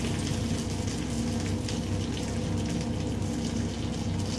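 Masala-coated prawns frying in a little oil in a kadai on low flame, a steady sizzling hiss with fine crackles, over a low steady hum.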